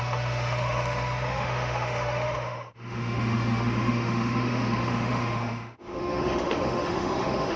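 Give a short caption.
Toy remote-control excavator's small electric motors and plastic gears whirring steadily, stopping and restarting several times.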